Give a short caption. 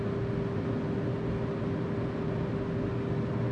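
A motor running with a steady hum and one constant mid-pitched tone over an even noise, unchanging throughout.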